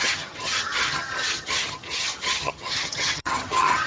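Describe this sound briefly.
A stone roller grinding wet spice paste on a flat grinding stone (shil-pata).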